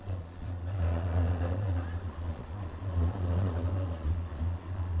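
Low rumble of a large vehicle, swelling about a second in and staying loud.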